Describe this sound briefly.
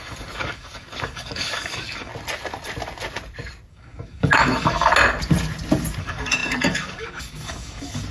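Hand washing-up at a stainless steel sink: dishes and utensils clinking and clattering, with rubber-gloved hands and a sponge scrubbing in between.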